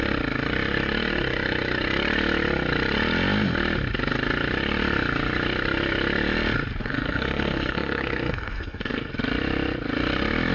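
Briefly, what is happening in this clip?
Suzuki LTZ400 quad's single-cylinder four-stroke engine running under way, its revs rising and falling.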